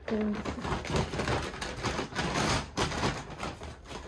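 A paper shopping bag rustling and crackling as it is handled, with the loudest crinkle about two-thirds of the way through. A brief hum of a voice comes near the start.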